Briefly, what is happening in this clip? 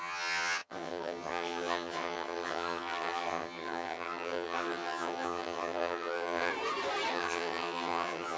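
Schoolchildren's voices.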